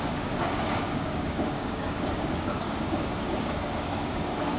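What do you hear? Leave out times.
Interior running noise of a 115 series 1000 subseries electric train, recorded in motor car KuMoHa 115-1005: a steady rumble of wheels and running gear on the rails, with a few light clicks.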